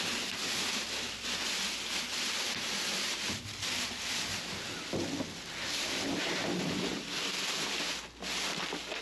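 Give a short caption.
Plastic garbage bags rustling and crinkling as gloved hands pull and shift them, in swelling and fading waves with a few sharp clicks.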